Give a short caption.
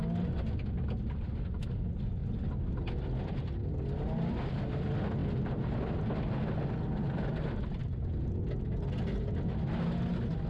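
Toyota GR Yaris's turbocharged three-cylinder engine pulling hard on loose gravel, heard from inside the cabin. The engine pitch climbs again and again as the car accelerates. A heavy rumble of tyres on gravel runs underneath, with frequent clicks of stones striking the underbody.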